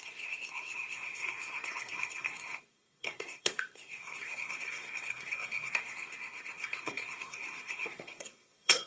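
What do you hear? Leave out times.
Metal fork stirring fast in a glass bowl, its tines clinking and scraping against the glass in a quick, even rhythm as liquid gel detergent is worked into glue and water to make slime.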